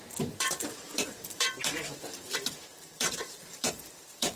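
A long curved knife chopping goat meat and bone on a wooden log block: a series of about seven sharp, irregular chops, the hardest past the middle.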